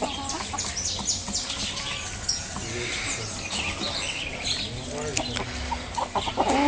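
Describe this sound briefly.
Chickens clucking softly while they feed.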